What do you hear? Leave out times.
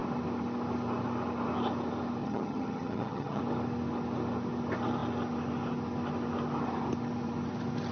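Gas brazing torch flame hissing steadily as it heats the refrigerant line joints at a refrigerator compressor, over a steady low hum.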